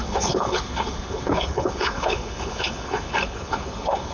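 Close-up chewing of a birria taco, with irregular wet mouth clicks and smacks several times a second.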